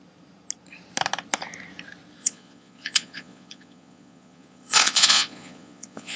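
Plastic Lego pieces clicking and clattering as a Lego Technic toy gun is handled and loaded. There are scattered small clicks, the loudest clatter of clicks about four and a half seconds in, and a short rustle near the end.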